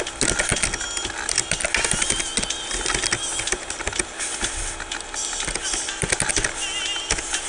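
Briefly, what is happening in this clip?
Typing on a computer keyboard: irregular runs of quick keystroke clicks with short pauses between them.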